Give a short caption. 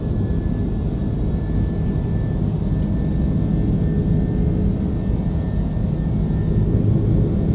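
Steady roar of an Airbus A330's jet engines and rushing air heard inside the cabin during the climb after takeoff, with a faint steady high whine above it.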